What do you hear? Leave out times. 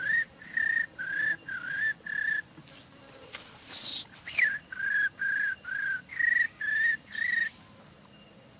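A man imitating crickets with his mouth.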